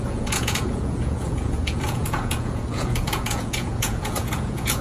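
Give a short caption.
Scattered light clicks and small rattles of grill parts being handled during assembly, over a steady low background rumble.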